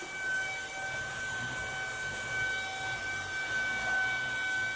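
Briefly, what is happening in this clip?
Tineco A10 cordless handheld vacuum running steadily with its mini motorized brush head, a high even whine.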